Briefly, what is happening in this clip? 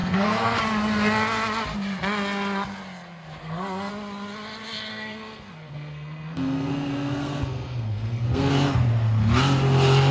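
Racing side-by-side UTV engines revving hard as the vehicles tear past on a dirt course. The pitch climbs and drops again and again with throttle and gear changes, and the sound switches abruptly a few times as different vehicles come through.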